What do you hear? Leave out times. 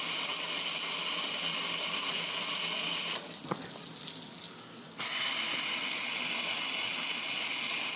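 Water spraying steadily onto a gas grill and pouring off it in a steady hiss.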